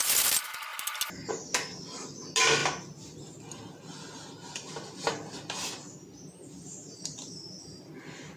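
Knocks and clatter from a Philips air fryer basket being handled by its handle, a few sharp knocks with the loudest about two and a half seconds in. A steady whirring noise at the start cuts off before one and a half seconds in.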